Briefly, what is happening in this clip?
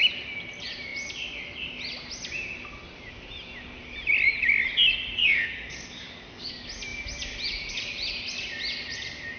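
Small songbirds chirping and twittering.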